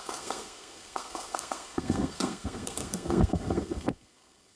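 Irregular clicks and rustling handling noise, louder in the second half, ending in one sharp click, after which the audio cuts out to dead silence.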